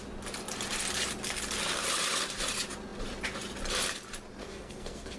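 Aluminium foil crinkling and crackling as a foil wrapping is pulled open by hand, dying down about four seconds in.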